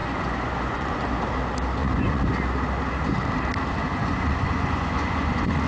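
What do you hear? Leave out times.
Union Pacific GE AC4400CW (CW44AC) diesel-electric locomotive running light at low speed.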